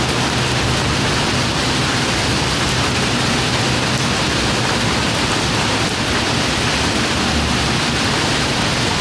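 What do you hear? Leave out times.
Steady rain falling on wet pavement: an even hiss with now and then a single drop ticking close by.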